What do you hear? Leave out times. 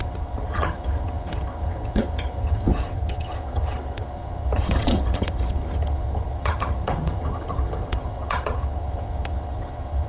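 Irregular small metallic clicks and taps of steel tweezers and a small screwdriver working on a Seiko 6106 automatic watch movement in a plastic movement holder while it is taken apart, over a steady faint background hum.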